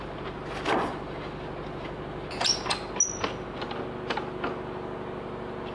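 Bar clamps being fitted around a plywood drawer box on a workbench. A wooden knock comes about half a second in, then a quick cluster of sharp metallic clicks and clinks from the clamps, one ringing briefly, and a couple of lighter taps after.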